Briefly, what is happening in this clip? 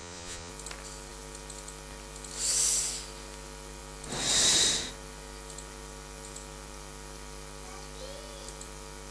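Steady low electrical hum from the recording setup.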